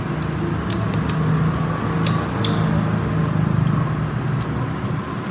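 Close-up eating sounds of boiled chicken being chewed: wet smacking with a handful of sharp mouth clicks spread through, the two loudest close together about halfway.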